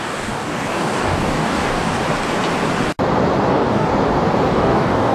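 Steady rush of a shallow, fast stream running over a stony bed. It is broken by a split-second dropout about two and a half seconds in, after which the rush is a little louder.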